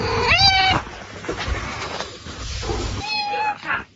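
Domestic cat meowing twice: a short rising meow about half a second in and a second, steadier meow near the end, with some shuffling noise between.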